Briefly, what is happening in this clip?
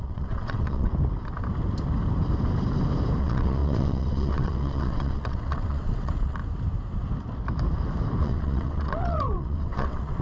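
Wind buffeting an action camera's microphone while riding a mountain bike down a dirt track, with the tyres rumbling over packed dirt and gravel and scattered knocks and clicks from the bike.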